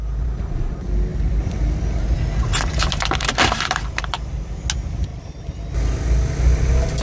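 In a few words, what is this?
car tyre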